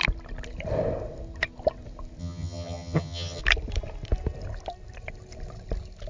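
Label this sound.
water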